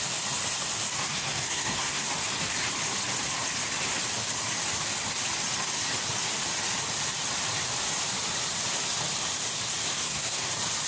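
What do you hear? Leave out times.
Heavy rain mixed with hail pouring down, a dense, steady hiss of drops and hailstones striking the ground.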